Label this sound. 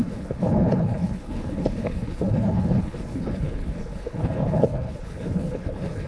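water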